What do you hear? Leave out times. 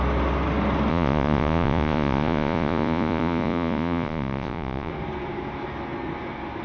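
Mercedes-Benz Conecto NGT city bus heard from inside the cabin: its OM 936G turbocharged CNG engine and cooling fan running loud. The engine note climbs as the bus pulls away, falls off into a quieter stretch.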